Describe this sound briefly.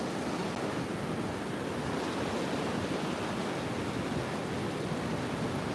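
Sea surf breaking and washing up a sandy shore.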